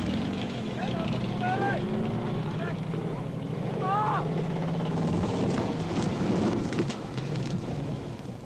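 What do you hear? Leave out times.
Distant voices calling out over a steady low rumble.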